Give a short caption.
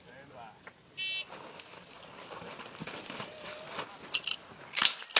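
Rapid gunfire in a cowboy action shooting shoot-off, with steel plate targets clanging and ringing as they are hit.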